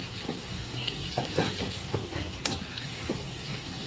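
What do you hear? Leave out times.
Lentil vadas sizzling as they deep-fry in hot oil in an iron kadhai, a steady hiss with scattered light clicks and scrapes as a wire skimmer turns them over.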